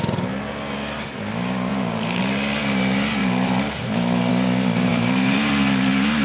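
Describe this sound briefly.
A riding lawn mower's engine running hard and steady as it climbs a grass hill.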